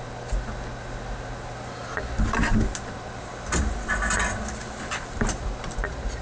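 Hand tools being set down and picked up on a workbench: scattered small clicks and two short bouts of metallic clatter, the louder about two seconds in, over a low steady hum.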